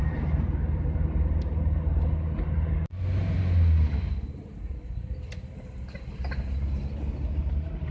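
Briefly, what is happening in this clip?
Steady low engine and road rumble heard from inside the cab of a GAZelle van on the move.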